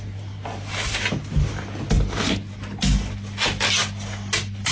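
A boxer dog's claws clicking and tapping on a wooden floor as it gets up and walks, with one sharp knock about three seconds in and the taps coming quicker toward the end.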